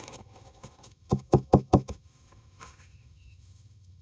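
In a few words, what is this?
plastic tray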